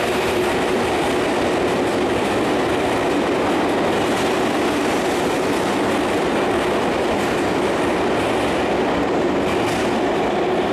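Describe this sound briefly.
Yokohama Minatomirai Line Y500 series electric train accelerating away past the platform.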